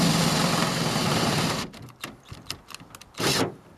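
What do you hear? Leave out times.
Cordless drill boring through the sheet-metal rear door of a van.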